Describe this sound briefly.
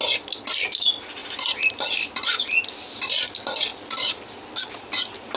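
Metal spatula scraping and clinking against a metal wok, stirring dried red chillies frying in mustard oil.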